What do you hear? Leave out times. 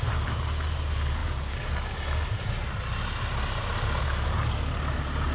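Ford F750 medium-duty truck engine idling steadily, with a few brief clicks.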